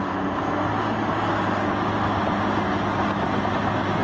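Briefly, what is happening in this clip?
Case 1650M LGP crawler dozer's diesel engine running steadily under load as it pushes soil, growing louder as it nears.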